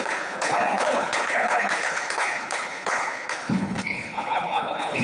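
Table tennis balls tapping in a large hall: a quick, irregular run of sharp clicks for the first three and a half seconds, then they stop. Voices murmur in the background throughout.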